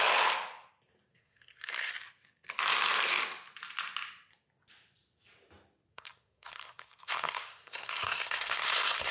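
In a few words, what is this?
pouring candy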